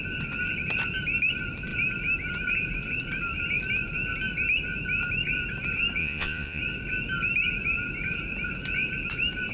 sound of Coqui's -tree frogs- recorded in February 2008 on east side of Big Island Hawaii ... Ten years ago they still weren't at this location, to my knowledge they are spread now throughout the island and treated as a pest...it is interesting to realise how fast a sound can ended up being a landmark, associated with certain location
Kapoho area, 22 February 2009, 03:00